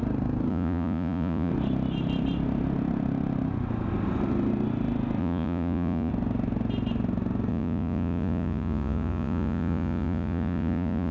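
Sport motorcycle engine running steadily at low speed as the bike is ridden slowly through town traffic, with small changes in throttle. A couple of brief faint high beeps sound over it.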